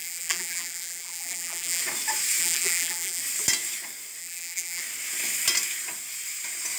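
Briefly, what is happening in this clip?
Boiled eggs and potato pieces sizzling as they fry in oil and spice paste, a metal spatula stirring them and scraping and clicking against the pan again and again. This is the stage of frying the vegetables and eggs in the cooked-down masala.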